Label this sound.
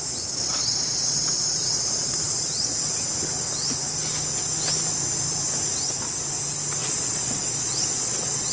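insects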